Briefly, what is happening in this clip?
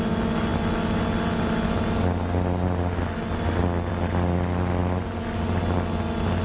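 Quadcopter's electric motors and propellers whirring, heard from the camera mounted on the drone itself. Several steady whining tones sit over a low hum, their pitch gliding up and down as the motor speeds change.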